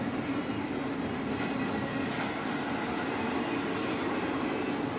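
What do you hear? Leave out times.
Double-stack container train cars rolling past steadily, steel wheels on rail, with steady ringing tones over the rumble.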